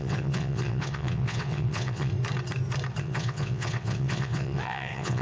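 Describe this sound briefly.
Ensemble of taiko barrel drums beaten in a fast, steady rhythm, with a small pair of hand cymbals (chappa) clashing along.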